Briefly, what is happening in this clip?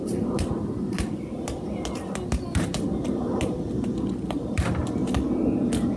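Irregular sharp taps and knocks.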